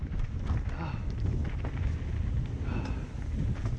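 Steady low wind rumble on a camera moving fast along a dirt trail, with frequent small rattles and knocks from the rough ground.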